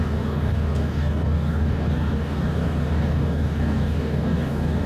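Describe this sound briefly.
A diesel train running, heard from the driver's cab.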